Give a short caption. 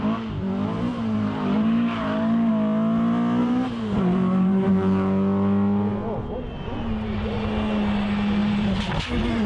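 A series of rally cars, among them a Ford Fiesta rally car, passing at speed one after another. The engine notes repeatedly climb and drop through gear changes.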